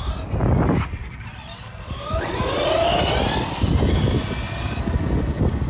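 Team Corally Sketer 4S electric RC truck driving at speed on asphalt, its motor whine rising as it passes close about two seconds in and falling away as it speeds off. Gusty wind on the microphone early on.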